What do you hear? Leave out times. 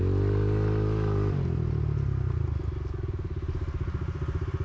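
Honda mini dirt bike's small single-cylinder four-stroke engine running while being ridden.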